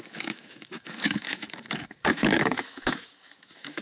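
Handling of a plastic tub of leftover biochar, the dry charcoal bits rattling and scraping inside it: a run of clicks and crackles, a louder scraping rush about two and a half seconds in, and a sharp knock just after three seconds.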